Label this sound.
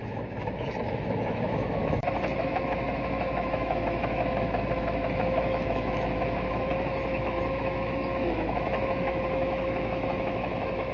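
diesel engine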